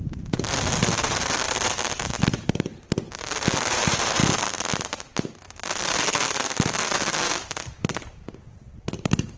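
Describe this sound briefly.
Epic Fireworks 'Swift Shift' 200-shot firework cake firing in fast strings of shots.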